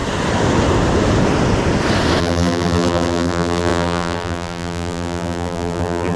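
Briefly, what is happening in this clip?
Small Gulf surf waves breaking and washing up the sand.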